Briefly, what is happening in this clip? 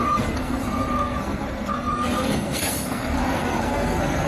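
Mack garbage truck with a McNeilus Meridian front-loader body and Curotto Can cart-tipper at work. Its diesel engine runs under a hiss of air brakes.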